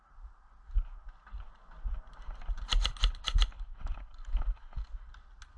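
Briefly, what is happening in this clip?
Airsoft rifle firing.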